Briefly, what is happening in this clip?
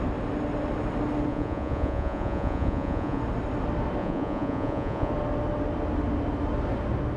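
Steady machinery drone aboard a container ship.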